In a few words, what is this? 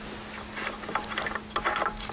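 footsteps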